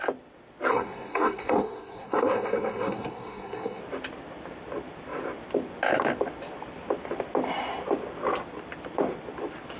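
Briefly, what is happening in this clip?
Irregular clicks, taps and light knocks of a screwdriver and an old radio's circuit board being handled and worked loose on a workbench.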